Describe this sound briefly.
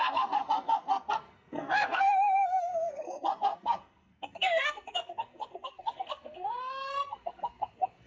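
A man imitating animal and bird calls with his voice.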